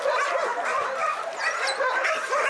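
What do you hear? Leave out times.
Many shelter dogs barking and yapping at once, in a dense chorus with no break, some yips mixed in.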